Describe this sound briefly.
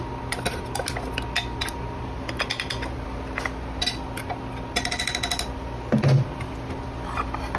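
Scattered clicks and light clatter of small hard objects being handled over a steady hum.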